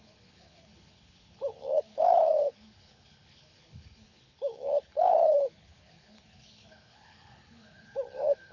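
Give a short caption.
Spotted dove singing.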